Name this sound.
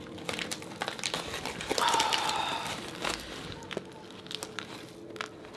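foil wrapper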